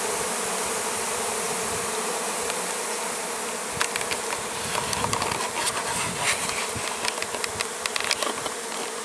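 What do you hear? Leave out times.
A disturbed colony of honeybees buzzing in a steady hum.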